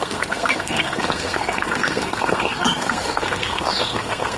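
Aloo chops deep-frying in hot oil in a kadai, the oil sizzling and crackling steadily, with one sharper click just under three seconds in.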